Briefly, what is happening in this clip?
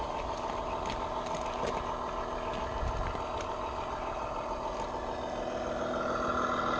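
Large-scale model train running on outdoor track: a steady engine-like mechanical drone with a light rattle.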